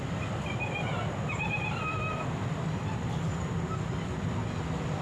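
Steady low outdoor rumble with faint, short, high chirps scattered through it.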